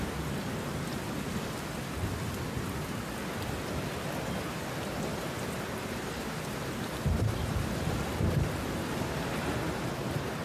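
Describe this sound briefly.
Steady heavy rain with thunder.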